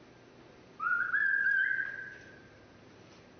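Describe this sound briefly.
Turkey caller performing a kee-kee run, the lost call of a young wild turkey.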